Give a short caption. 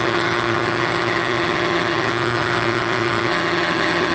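Electric motor and propeller of a Versa Wing RC flying wing, heard from its onboard camera.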